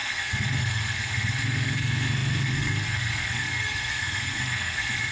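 Toyota 2C four-cylinder diesel engine cranking on its starter with a steady whine. About half a second in it begins to fire with a low pulsing that is strong at first and then comes and goes, as the fuel system is being bled of air.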